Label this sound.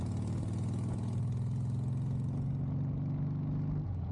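motorcycle exhaust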